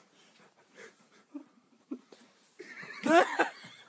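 A young woman laughing in short, broken giggles, then a louder high-pitched fit of laughter about three seconds in.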